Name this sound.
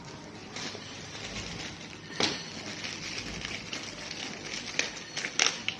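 plastic bag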